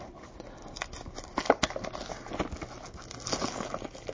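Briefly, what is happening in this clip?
Cellophane box wrap and the foil wrappers of Panini Spectra trading-card packs crinkling and tearing as they are opened by hand, with many sharp clicks and taps from handling.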